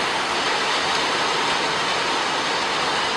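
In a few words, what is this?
hailstorm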